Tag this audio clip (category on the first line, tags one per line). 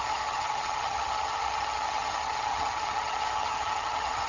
Sound effects > Other mechanisms, engines, machines
rc
motor
Blue-brand
Blue-Snowball
car